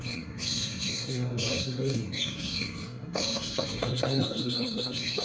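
Caged small parrots, lovebirds among them, squawking in short harsh bursts, with a fast run of calls about three and a half seconds in and a few light clicks.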